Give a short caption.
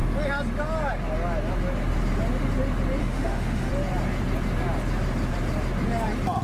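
Vehicle engine running slowly, heard from inside the cab under people talking.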